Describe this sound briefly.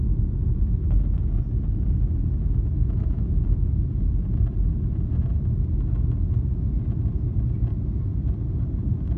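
Steady low rumble of airliner cabin noise in flight: engine and rushing airflow heard from inside the passenger cabin.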